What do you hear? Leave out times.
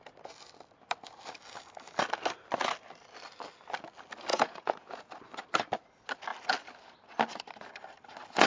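Toy-train box being opened by hand: irregular crinkling, rustling and tearing of the packaging, broken by many short sharp clicks and scrapes.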